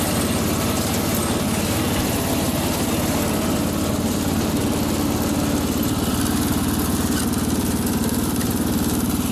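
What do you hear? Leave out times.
1983 John Deere 214 garden tractor's single-cylinder Kohler engine running steadily and smoothly while the tractor is driven.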